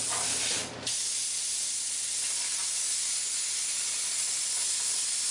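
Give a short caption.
Handheld plasma cutter cutting through steel plate: a loud, steady hiss with a low hum underneath. It starts just after the opening and breaks off briefly a few times as the torch stops and restarts.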